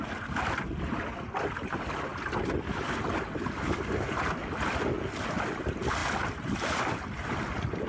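Wind buffeting the microphone and water rushing and splashing along the hull of a 12-foot Whitehall sailing skiff under way, in uneven surges.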